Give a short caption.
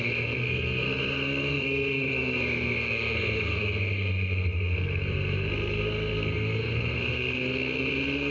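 Single-cylinder four-stroke engine of a YCF 125cc pit bike, heard from onboard while riding a track.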